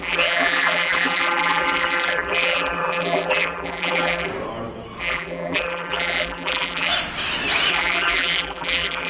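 Electric drive motors of a small wheeled robot whining as it drives, the pitch wavering as it speeds up, slows and turns. It comes in strongly about half a second in and dips briefly past the middle.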